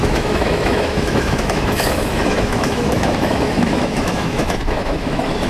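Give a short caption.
A CSX GE C40-9W diesel freight locomotive sounds its multi-note horn: the tail of one blast, a shorter blast.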